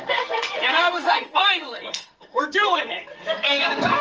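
A man's voice speaking with strongly rising and falling pitch, with one sharp smack about two seconds in.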